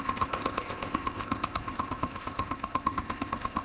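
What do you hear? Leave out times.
Tractor's diesel engine running steadily at low revs as the tractor drives along, with a rapid, even beat.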